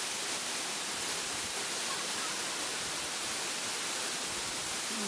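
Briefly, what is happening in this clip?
Waterfall rushing: a steady, even hiss that holds unchanged throughout.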